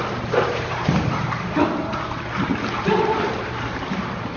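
Pool water splashing and sloshing as a dog bounds through the shallow end, with several sudden splashes.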